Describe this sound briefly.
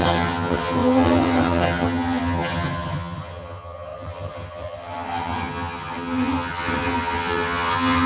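Two drift cars, one a turbocharged BMW E36 straight-six, revving hard in tandem, engine pitch rising and falling with the throttle, over a hiss of tyres sliding and squealing.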